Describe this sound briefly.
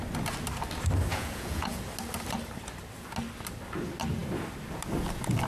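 Scattered clicks and knocks of people moving about and handling objects.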